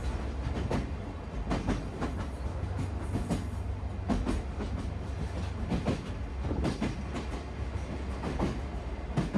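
Sagano Romantic Train rolling along, heard from inside its open-sided car: a steady low rumble with irregular clicks and knocks of the wheels over the rails.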